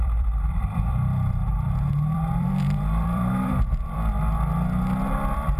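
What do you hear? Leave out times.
Kawasaki Ninja 250 motorcycle engine running under way, with wind rushing over the handlebar microphone.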